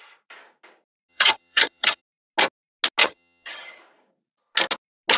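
Small magnet balls snapping together, about eight sharp clicks at irregular intervals. There are softer stretches of rustling or rattling near the start and a little before the middle.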